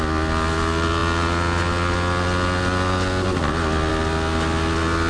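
Yamaha R15M's single-cylinder engine pulling on the move, its pitch climbing slowly, with a short dip about three seconds in before it climbs on again. Wind and road noise run under it.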